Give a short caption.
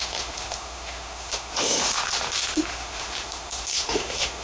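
Crinkling and crackling of a small foil-plastic Shopkins blind bag being pulled and twisted by a child's fingers as she tries to tear it open by hand. The crackles are scattered and irregular.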